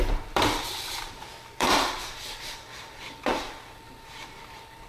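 Scattered clicks and knocks from a computer being worked at a desk, about five in all, the loudest about one and a half seconds in.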